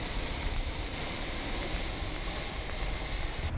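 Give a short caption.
Steady rushing road and wind noise of a slow-moving vehicle, with wind buffeting the microphone.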